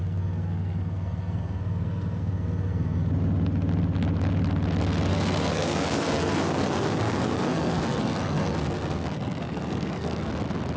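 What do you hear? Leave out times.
Steady low drone of an aircraft engine and propeller, heard from inside the cabin.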